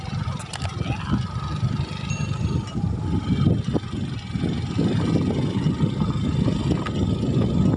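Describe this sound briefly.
Small motorcycle engine running as the bike rides along a rough dirt trail, with wind rushing over the microphone; the low rumble surges and dips throughout.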